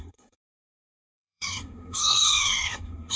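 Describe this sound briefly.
Cat meowing.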